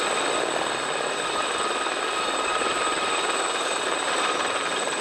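Aérospatiale Gazelle helicopter flying low, its turbine and rotors running steadily with several high whining tones over the rotor noise.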